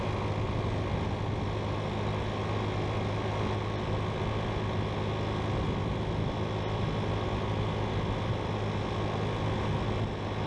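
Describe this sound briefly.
Steady drone of a vehicle on the move: engine and road noise as an even low hum that does not change.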